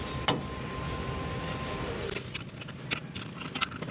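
Scattered sharp metallic clicks and taps of a hand wrench working the power steering pump's mounting bolts. A steady vehicle rumble runs underneath and drops away about halfway through.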